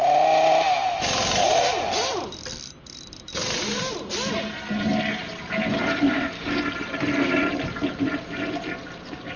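Toilet flushing: a sudden loud rush of gurgling water, then a lower, steadier flow of water.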